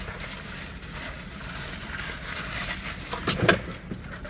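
Low steady hum inside a car cabin, with a few faint handling clicks and rustles about three and a half seconds in.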